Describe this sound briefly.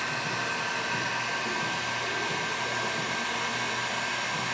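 Cordless heat gun running steadily, its fan blowing with a steady whine over it, shrinking heat-shrink tubing onto a freshly soldered wire splice.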